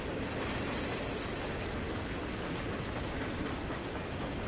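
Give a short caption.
Freight cars of a passing CSX mixed freight train rolling by at close range.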